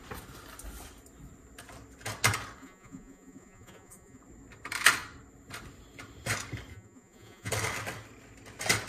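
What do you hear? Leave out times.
Scattered light clicks and taps of small parts and their box being handled, with about six sharper knocks spread out, as a box of spare pinch rollers is sorted through.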